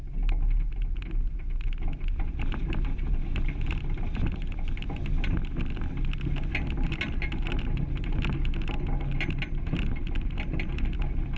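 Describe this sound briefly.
Suzuki Grand Vitara 4x4 driving along a rough gravel track: a steady low rumble of engine and tyres, with constant crackling and knocking of stones under the tyres.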